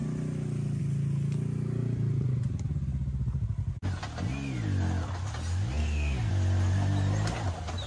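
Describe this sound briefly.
Side-by-side UTV engine running over a steady low drone.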